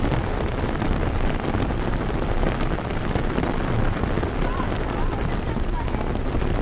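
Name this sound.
rain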